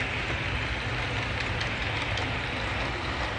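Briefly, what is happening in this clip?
Model trains running on a railway layout: a steady hiss and hum from the small electric motors and wheels on the track, with scattered faint clicks.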